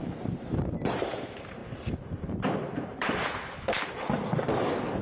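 Gunfire in a street battle: about a dozen irregularly spaced gunshots, each cracking sharply and echoing, sometimes two in quick succession.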